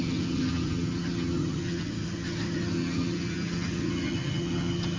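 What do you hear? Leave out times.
A vehicle engine running at a steady speed, an even low hum whose pitch wavers only slightly.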